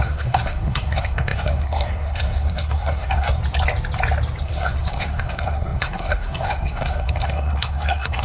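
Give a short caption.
A dog lapping milk from a steel bowl.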